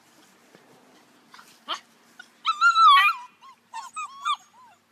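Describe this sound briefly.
Hound puppies crying.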